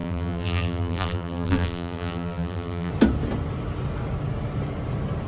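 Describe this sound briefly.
Stainless steel bowls and a metal container handled on a kitchen counter: a few scattered clinks and knocks.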